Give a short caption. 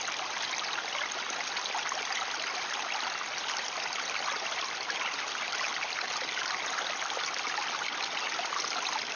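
Water in a shallow irrigation ditch trickling and babbling steadily over mud and weeds.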